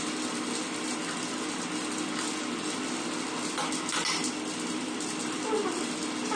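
Gravy sizzling gently in a steel kadai on an induction cooktop, with a faint steady hum under it. About four seconds in there is a brief clatter as green peas are added with a ladle. The sound cuts off just before the end.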